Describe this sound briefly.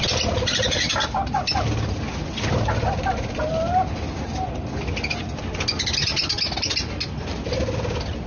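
A flock of budgerigars chattering, in repeated bursts of rapid, grating chirps.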